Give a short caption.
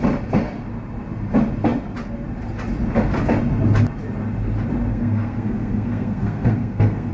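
Train running along the track: wheels clicking over rail joints and points, mostly in pairs of clicks in quick succession, over a steady low hum from the running gear.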